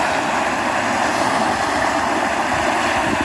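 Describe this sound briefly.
Electric hydrofoil board under power, pulling its rider up.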